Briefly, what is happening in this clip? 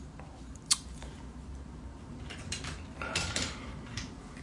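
Handling noises at a drawing table in a quiet room.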